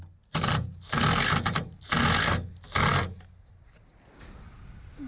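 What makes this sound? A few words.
power drill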